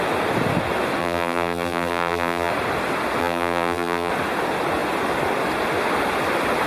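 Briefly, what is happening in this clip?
Big Creek's rushing water: a steady wash of a fast mountain creek.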